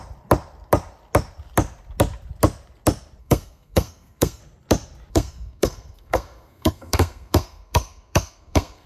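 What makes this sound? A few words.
hand saw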